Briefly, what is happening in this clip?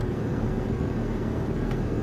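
Steady low rumble of wind and a running vehicle, with scattered sharp clicks and taps throughout.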